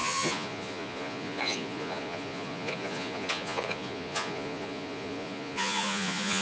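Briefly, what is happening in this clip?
Marking out timber by hand: a steel rule and try square set down on the wood.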